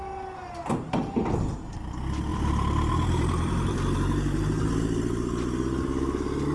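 Fiat box van's engine pulling away and accelerating, rising in pitch. Before that, a steady whine winds down about half a second in, followed by a couple of knocks.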